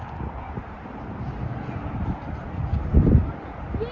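Wind buffeting the microphone in uneven low rumbles, with a stronger gust about three seconds in, over steady outdoor background noise.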